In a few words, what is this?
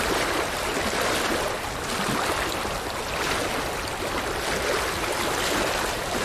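water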